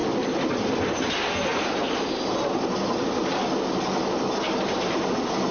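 Fishing boat's engine running steadily in its engine room, loud and even.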